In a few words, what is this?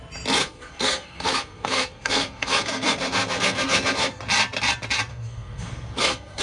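metal file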